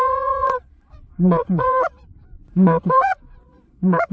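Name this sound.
goose call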